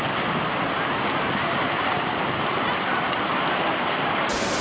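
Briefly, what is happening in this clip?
Tsunami floodwater rushing through a town, a dense steady rush of water.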